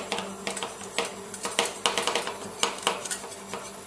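Two metal spatula scrapers chopping pomegranate seeds on a stainless-steel ice-roll cold plate: rapid, irregular metallic clacks as the blades strike the plate, over a steady low hum.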